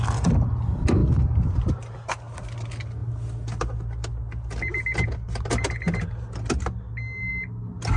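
The door of a 1997 Honda Odyssey is opened with two loud clunks about half a second in, followed by small clicks and handling noises. From about four and a half seconds in, the dashboard warning chime beeps in short runs. Near the end, the van's 2.2-litre four-cylinder engine starts up.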